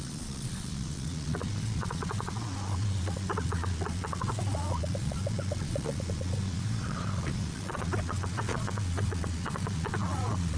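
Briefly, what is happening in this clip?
Ko Shamo chickens clucking in repeated bursts of quick, rapid clucks.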